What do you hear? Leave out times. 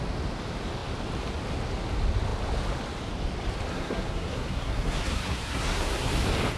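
Ocean surf washing in at the shoreline, with wind buffeting the microphone as a steady low rumble.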